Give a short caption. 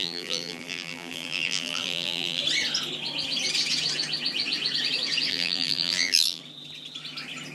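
Budgerigars chattering: runs of fast, rapidly repeated chirps mixed with sharper single calls, dropping away briefly a couple of times.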